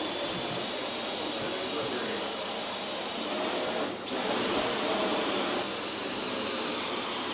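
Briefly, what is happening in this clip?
Parrot AR.Drone 2.0 quadcopter flying, its four small electric motors and propellers giving a steady high whine over a rushing hiss.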